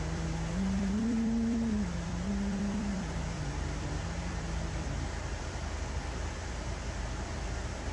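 A man humming a short tune with closed lips, a few held notes stepping up and down and stopping about four and a half seconds in, over the steady low rumble of a car's interior.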